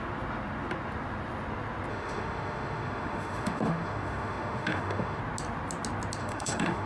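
Handling knocks from a small metal hand vise on a wooden tabletop: one sharp knock nearly three and a half seconds in, a few lighter knocks about a second later, and a quick cluster of clicks near the end, over steady background noise.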